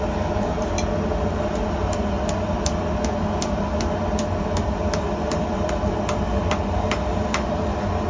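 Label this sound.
hammer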